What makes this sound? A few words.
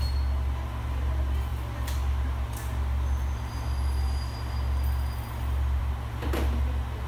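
diesel engine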